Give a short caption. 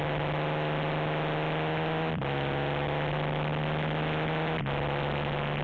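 450cc single-cylinder four-stroke race motorcycle engine at race pace, with wind rushing over the onboard microphone.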